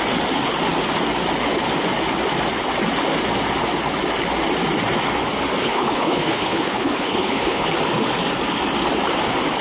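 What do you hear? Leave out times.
Steady rush of a shallow, fast-flowing stream, even and unbroken.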